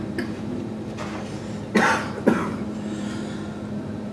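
Demolition excavators running with a steady low drone. Two short, harsh noises come about two seconds in, half a second apart.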